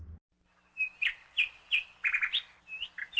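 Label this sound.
bird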